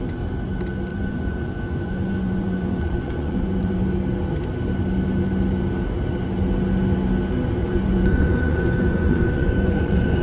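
Jet airliner cabin noise: the engines run with a steady hum and a couple of held tones as the plane moves on the ground, growing slowly louder.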